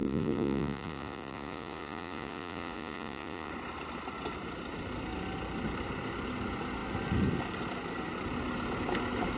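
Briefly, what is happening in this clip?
LiuGong 836 wheel loader's diesel engine working under load.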